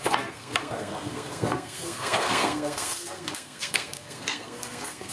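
Plastic clicks, knocks and clatter from a blue plastic fan blade being pushed onto a small desk fan's motor shaft and handled on a workbench, with a scraping rub about two seconds in.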